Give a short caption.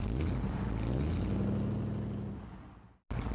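V8 engine in a 1972 Vauxhall Firenza, idling and blipped again and again.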